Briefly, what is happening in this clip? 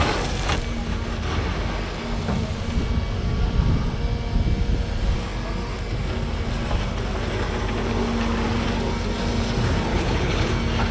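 Volvo ECR235EL excavator running steadily with a low rumble and a steady hum while its tiltrotator bucket digs gravel. Scattered sharp knocks and stone rattles come from the bucket scraping the ground.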